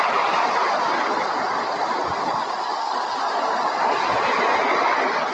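Small waves washing over choppy open water and a sandbar shore: a steady rushing hiss that swells and eases gently.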